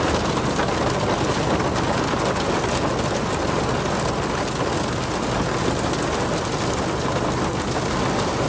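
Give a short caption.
Rain falling on wet ground, at a moderate level.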